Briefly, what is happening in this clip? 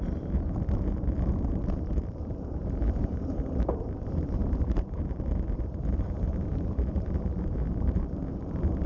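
Wind buffeting the microphone of a camera riding on a mountain bike, with the steady low rumble and rattle of knobby tyres rolling over a dirt and gravel track.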